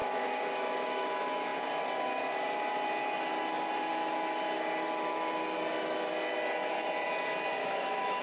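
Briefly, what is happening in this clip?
An MTH RailKing SD70ACe O-gauge model diesel locomotive running with its train on three-rail track: a steady whir of motors and wheels on rail, mixed with the model's recorded diesel engine sound.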